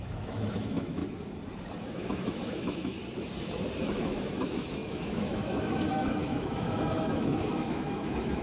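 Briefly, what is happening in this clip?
Rhaetian Railway Capricorn (ABe 4/16) electric multiple unit rolling over the station points, its wheels clattering over the switches.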